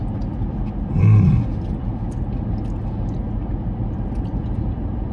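A man eating, chewing with his mouth closed, with one short, loud hummed "mmm" about a second in, over the steady low hum of a car interior.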